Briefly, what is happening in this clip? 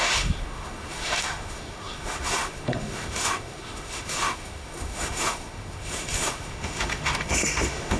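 Steel chef's knife chopping fresh rosemary on a wooden cutting board.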